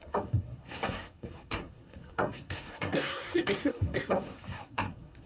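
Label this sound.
wooden knocking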